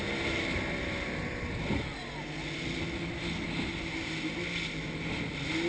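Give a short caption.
Outboard engine of a rigid inflatable boat running hard at sea, its note rising and falling again and again as the revs change over the waves. Rushing water, spray and wind run underneath.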